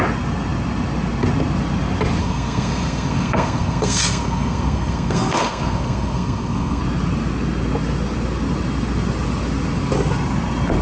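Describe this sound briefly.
Chinese cleaver pressing and smearing pineapple-bun topping dough flat on a floured wooden worktable: scattered knocks of the blade on the wood and short scraping strokes, over a steady low hum.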